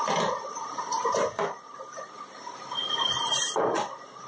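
Knocks and clunks of a tea and coffee vending machine's front door being unlatched and pulled open by hand: about six separate sharp knocks, the loudest about four seconds in and a close pair near the end.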